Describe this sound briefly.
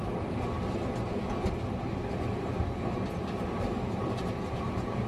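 ČD class 854 diesel railcar running along the line, heard from the driver's cab: a steady diesel engine drone with occasional faint clicks of the wheels over the rails.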